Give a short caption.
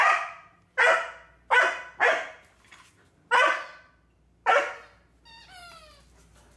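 A dog barking.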